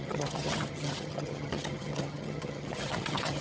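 Handling noise: irregular light taps, clicks and scrapes as a hand and a phone camera brush along a wooden floor joist and the steel trailer frame, over a faint steady low hum.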